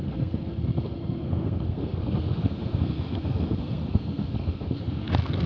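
Wind buffeting the microphone over the rushing hiss of water spraying off the hull of a Hobie 20 catamaran under sail. A few sharp knocks or splashes come near the end.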